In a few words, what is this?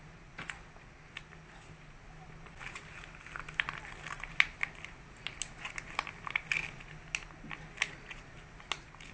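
foil packet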